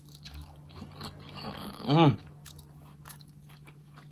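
Chewing and biting into a battered fried chicken wing, with small crunches and wet mouth clicks. About two seconds in there is a short hummed voice sound.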